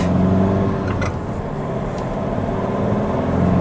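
Kia Stonic's 1.6-litre four-cylinder common-rail diesel heard from inside the cabin, pulling steadily as the car accelerates and rising a little in pitch and loudness toward the end. It has a slight drone, with a light rattle that the driver puts down to the combustion.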